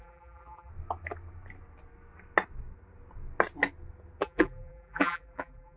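A metal spoon clinking and scraping against plastic bowls as wet chickpea chaat is scooped and spread into a serving dish: about a dozen short, irregular clicks and knocks over a low steady hum.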